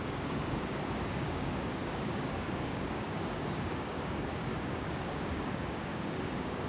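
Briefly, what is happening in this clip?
Ocean surf breaking on the beach below, heard as a steady, even rushing noise with no separate wave crashes standing out.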